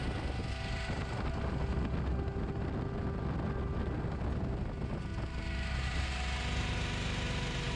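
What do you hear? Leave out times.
Engine-driven hot-air balloon inflator fan running steadily at cold inflation, its engine drone under a rush of blown air.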